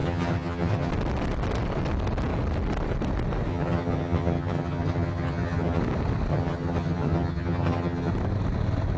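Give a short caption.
Motorcycle engine running under way, with wind rushing over the microphone.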